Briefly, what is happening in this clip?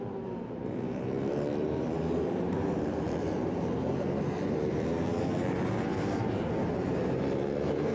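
A pack of 150cc four-stroke underbone race motorcycles passing, several engines revving up and down through the gears at once.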